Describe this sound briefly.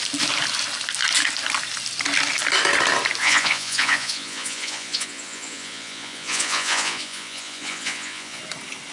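Sliced rice cakes and leek rounds frying in oil on a flat griddle pan.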